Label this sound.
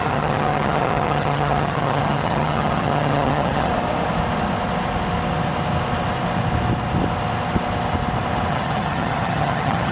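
fluid pump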